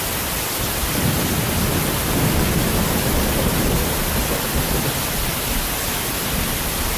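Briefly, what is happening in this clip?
Thunderstorm.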